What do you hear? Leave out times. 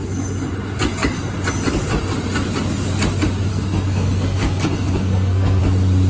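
JR Central Kiya 95 'Doctor Tokai' diesel inspection train passing close by.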